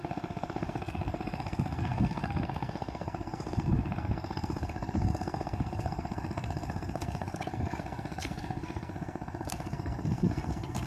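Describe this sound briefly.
An engine drones steadily in the background, with occasional squelches and splashes from feet and hands in wet mud and shallow water.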